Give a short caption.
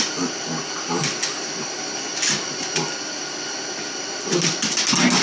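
Puppies play-fighting: low growls and grunts with the odd yip, and claws clicking on a wooden floor.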